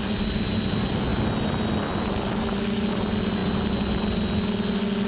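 Onboard sound of a radio-controlled FPV model aircraft in flight: its motor and rotor keep up a steady hum at one pitch, with a noisy rush of air underneath.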